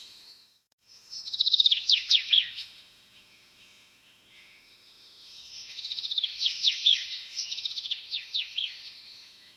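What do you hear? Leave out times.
Songbird singing.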